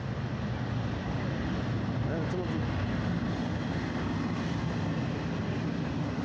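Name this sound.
engine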